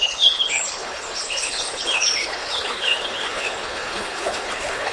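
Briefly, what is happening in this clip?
Forest ambience fading in from silence.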